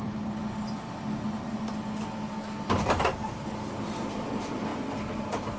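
Tram interior at a stop: the tram's electrical equipment hums steadily, and the sliding doors clatter briefly about two and a half seconds in. A couple of sharp clicks follow near the end.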